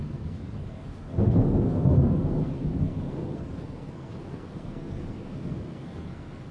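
Thunder: a clap that starts sharply about one and a half seconds in, then rumbles low and fades away over a few seconds, over a steady hiss of rain.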